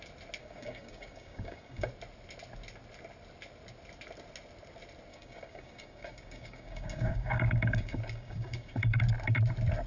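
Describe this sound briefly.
Muffled underwater sound heard through a camera's waterproof housing as a speargun and a speared sea bass are handled.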